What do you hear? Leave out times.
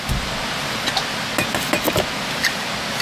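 Light clinks and taps of camp cookware being handled: a titanium mug and a container set down on a hard plastic box lid.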